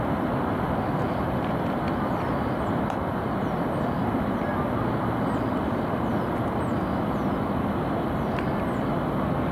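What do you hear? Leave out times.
Steady distant traffic and city noise from far below.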